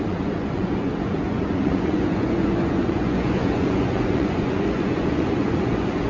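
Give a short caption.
R62A subway train standing at the platform with its doors open, idling with a steady rushing noise and a low hum.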